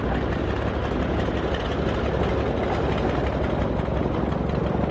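Boat engine running steadily, a low rumble under a noisy hiss.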